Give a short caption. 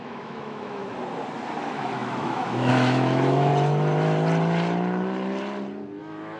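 Porsche Cayman GTS flat-six engine at full throttle.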